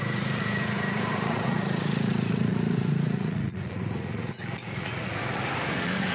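Small motorcycle engine running steadily at low revs, with a few sharp metallic clicks about three to four seconds in.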